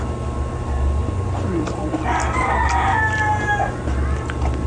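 A rooster crows once in the background, a call of about a second and a half that starts a couple of seconds in and falls in pitch at its end. Light clicks and smacks of eating by hand come and go over a steady low hum.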